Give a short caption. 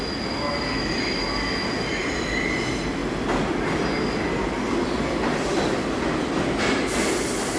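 An R62A subway train at a station: its doors close and it pulls out, with a steady rumble of wheels on rail and high-pitched wheel squeal coming and going.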